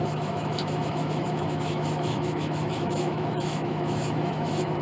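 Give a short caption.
A damp cloth with abrasive scrubbing powder rubbed back and forth over the varnished wooden soundboard of an 1867 Chickering grand piano, a steady scratchy scrubbing that lifts grime off the maker's decal. A steady low hum runs underneath.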